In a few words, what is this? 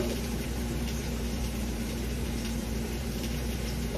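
kitchen noise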